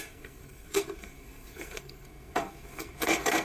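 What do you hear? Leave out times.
A battery-operated plastic Santa toy being handled and set down on a tile floor: scattered sharp plastic clicks and knocks.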